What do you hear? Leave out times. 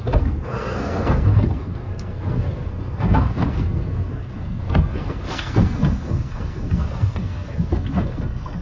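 A fishing boat's engine running steadily, with wind buffeting the microphone and scattered knocks.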